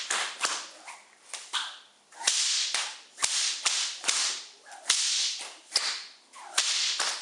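Exo Whips Night Train whip cracked again and again, about two sharp cracks a second, with the swish of the whip through the air between cracks; each crack echoes briefly.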